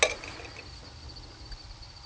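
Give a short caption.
Light clicks and knocks of PVC pipe fittings being handled and pushed together while gluing an elbow.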